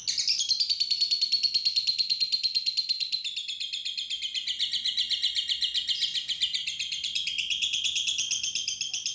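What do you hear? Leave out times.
Lovebird ngekek: a few short chirps.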